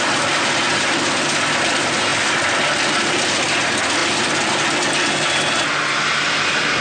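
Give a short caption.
Vibrating conveyor feeding a Skorpion 350EB wood chipper, running steadily under a load of wood offcuts.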